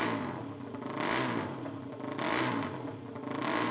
day of champions ... silverstone ... pit lane walkabout ... rode lavaliers clipped to hat to ls 11 ...